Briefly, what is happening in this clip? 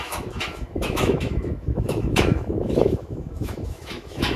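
A spanner clicking and scraping on the nut of a cam lock through a galvanised sheet-steel meter box door, with the thin door knocking and rattling as it is handled.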